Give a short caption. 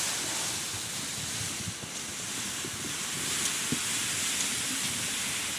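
Wind buffeting the microphone.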